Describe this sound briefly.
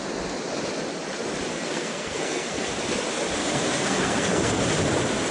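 Sea waves washing and breaking against concrete breakwater blocks.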